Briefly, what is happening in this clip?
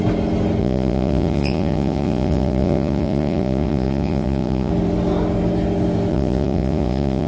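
Steady electrical hum of a stationary Kawasaki C151 train heard from inside the car: several fixed tones held level throughout.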